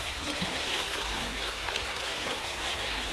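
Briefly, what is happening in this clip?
A small shallow stream running over rocks, a steady, even rush of water.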